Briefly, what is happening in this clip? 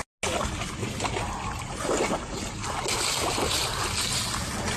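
Icy lake water sloshing and splashing as a man wades chest-deep through broken ice, over a steady wind rumble on the microphone.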